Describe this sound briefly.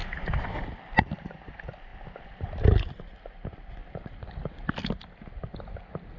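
Water sloshing and gurgling around a hand holding a smallmouth bass under the surface to release it, heard with the camera dipped underwater. Several sharp splashes and knocks break the wash.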